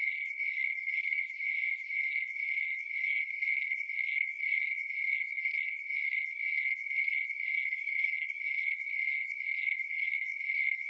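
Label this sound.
cricket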